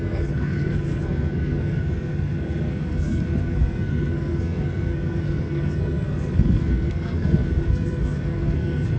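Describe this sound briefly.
Cabin sound of a Boeing 737-800 taxiing, heard from a window seat: its CFM56 engines give a steady deep rumble with a thin steady whine.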